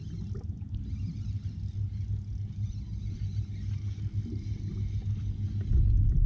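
Steady low rumble and hum aboard a small fishing boat drifting on calm water. About five and a half seconds in it swells into a louder, deeper rumble for about a second.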